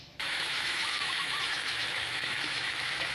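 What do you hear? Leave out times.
Birds outdoors.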